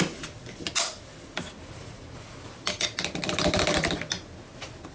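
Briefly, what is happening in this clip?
Painting tools being handled: a few sharp clicks and taps.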